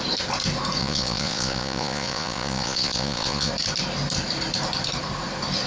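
Computer keyboard keystrokes typing out a long number: a few separate taps, then a quick run of them about two and a half seconds in, over a low steady background hum.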